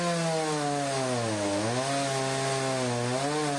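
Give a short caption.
Two-stroke chainsaw cutting into a trembesi root.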